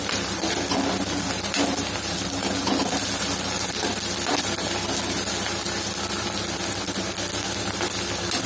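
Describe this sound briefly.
Chopped onions and green chillies sizzling in hot oil in a kadai, stirred with a steel ladle that clicks and scrapes against the pan now and then.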